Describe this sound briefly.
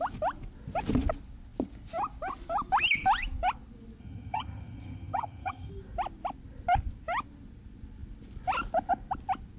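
Guinea pigs squeaking in runs of short, quick squeaks.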